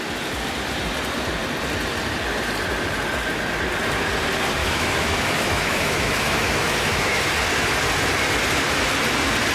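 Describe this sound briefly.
O-scale model train running on its track, the rumble and rattle of wheels growing steadily louder as it approaches.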